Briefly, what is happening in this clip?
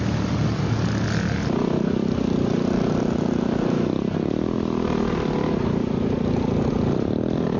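Minibike engines running as several minibikes ride past on a dirt track.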